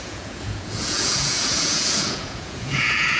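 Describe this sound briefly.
A woman breathing heavily close to the microphone, catching her breath after a hard cardio set.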